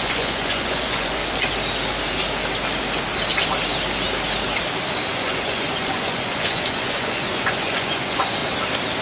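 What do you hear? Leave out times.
Steady light rain, with scattered drops ticking sharply, while small birds chirp here and there.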